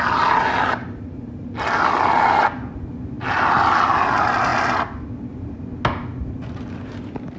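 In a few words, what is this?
aerosol can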